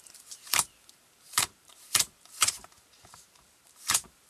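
Trading cards being put down and tapped on a playmat: five sharp taps spread over a few seconds, with a few fainter ticks between them.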